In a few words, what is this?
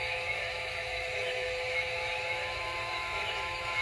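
RC tank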